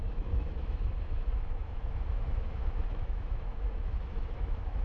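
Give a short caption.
Wind rushing and buffeting over the microphone on a moving Suzuki Bandit motorcycle, with the bike's engine and road noise steady underneath.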